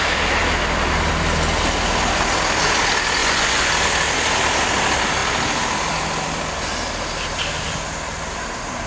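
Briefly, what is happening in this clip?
Class 165 diesel multiple unit passing close by.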